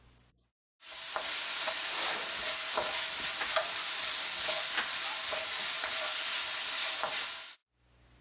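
Chopped onion sizzling as it fries in a hot wok, stirred with a wooden spatula that gives scattered clicks and scrapes against the pan. Recorded through a Nikon D3200 camera's built-in microphone. The sizzle starts about a second in and cuts off suddenly near the end, with only faint hiss before and after.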